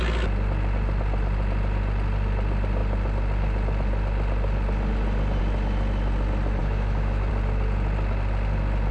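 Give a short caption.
Morooka MK70 rubber-tracked crawler tractor's diesel engine running steadily as the machine works across the field. The tone changes abruptly a few times.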